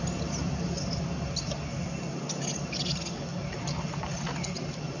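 Baby macaque giving repeated short, very high-pitched squeals in distress while its mother holds it down.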